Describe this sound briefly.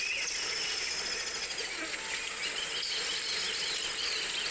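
Dense tropical jungle ambience.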